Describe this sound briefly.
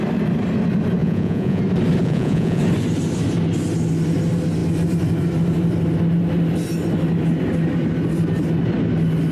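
BNSF double-stack container train rolling past close by: a loud, steady rumble of steel wheels on rail.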